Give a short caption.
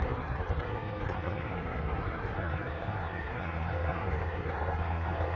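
The last cars of an autorack freight train rolling on the rails, a steady rumble of steel wheels on track.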